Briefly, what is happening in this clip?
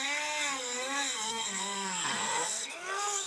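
Dremel rotary tool with a cut-off wheel grinding into a broken disc padlock.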